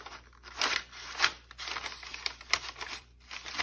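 A cat pawing and pouncing on a sheet of brown kraft packing paper, the paper crinkling and rustling in irregular bursts.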